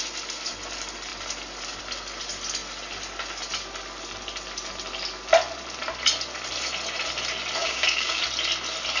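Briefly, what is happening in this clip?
Batter-coated onion rings deep-frying in hot oil in a pot.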